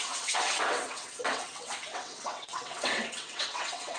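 Bath water poured from a plastic dipper, splashing onto the body and a tiled floor in several separate splashes, the loudest near the end.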